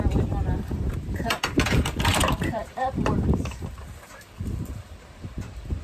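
Wooden boards handled and knocked together: a short cluster of sharp knocks about two seconds in as a salvaged fence board is set against a wooden stair stringer, over a low rumble of wind on the microphone, with brief murmured voice sounds.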